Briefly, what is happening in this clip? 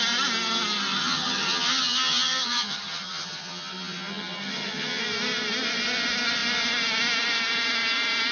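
Two-stroke RC racing boat engines buzzing at high revs, several boats at once, swelling and fading as they race past, loudest in three long stretches.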